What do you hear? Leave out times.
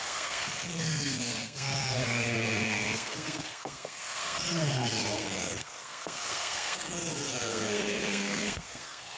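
A few knocks of coconut shells set down on a wooden board.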